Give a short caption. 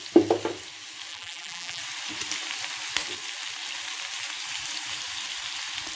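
Carrot pieces frying in oil in a kadai, a steady sizzle. Over it come a few sharp cracks from a knife slicing through raw carrot held over the pan.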